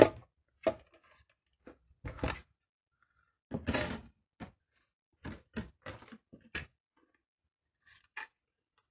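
Clear acrylic cutting plates, a cutting die and a small die-cutting machine being handled, shifted and set down on a tabletop. The sound is a dozen or so short plastic clicks and knocks at irregular intervals, with quiet gaps between them.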